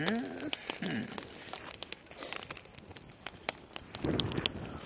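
Wood campfire crackling with scattered sharp pops, while butter melts in a pot over it. In the first second a voice makes short sounds that glide up and down, and about four seconds in there is a brief rustle.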